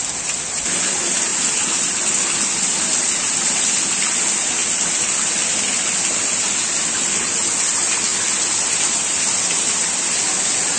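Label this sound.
rain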